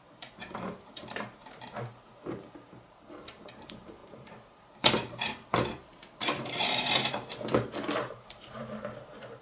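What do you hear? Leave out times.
Plastic K'nex rods and connectors clicking and snapping together as they are fitted by hand, in irregular bursts of clicks and rattles.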